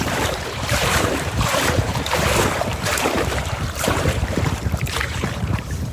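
Strong wind buffeting the microphone over choppy lake water, with water splashing and slapping against a kayak's hull about once a second.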